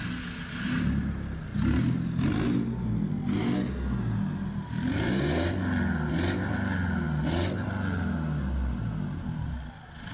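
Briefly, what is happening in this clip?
Mitsubishi Montero Sport turbodiesel with its muffler deleted, running through a straight pipe to a Borla tip.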